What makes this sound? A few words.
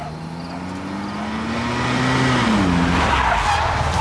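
car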